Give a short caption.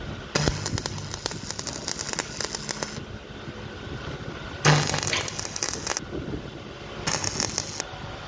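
Stick (arc) welding with a coated electrode on a steel bar grating.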